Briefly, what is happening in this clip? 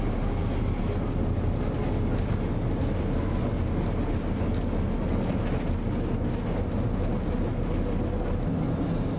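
Class 03 diesel shunter D2112 running steadily as it works along the track.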